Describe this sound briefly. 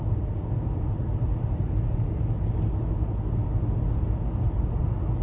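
Steady low rumble of a car driving, heard inside the cabin: tyre and engine noise at an even cruising speed.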